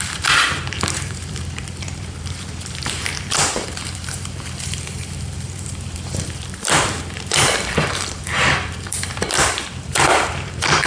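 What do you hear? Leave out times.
Hands squishing and stretching slime with small beads mixed in: sticky crackles and sharp pops from trapped air, coming at irregular intervals.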